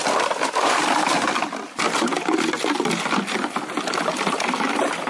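Hollow plastic duck decoys clattering and knocking against one another, with water splashing around them; it cuts off suddenly near the end.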